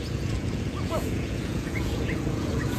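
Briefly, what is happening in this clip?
Outdoor ambience.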